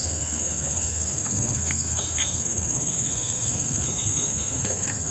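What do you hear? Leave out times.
Steady insect chorus: a shrill high drone in two unbroken pitches, with faint scattered clicks and ticks.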